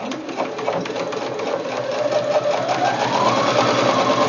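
Computerized electric sewing machine stitching a seam through bulky layers of fabric, its motor whine rising as it speeds up and starting to ease back down near the end, over rapid needle strokes.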